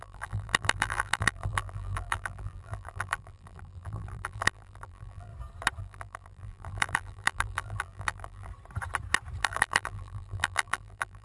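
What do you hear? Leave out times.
Kayak on open sea: wind rumbling on the microphone and water washing against the hull.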